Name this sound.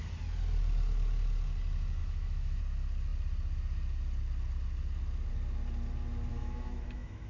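car engine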